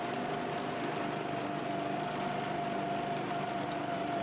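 Small engine of a track ride car running at a steady speed as the car drives along, with a constant whine over it.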